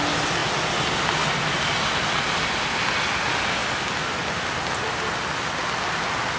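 Steady rain hissing down on wet ground and railway tracks, with a passenger train faintly rolling away underneath it.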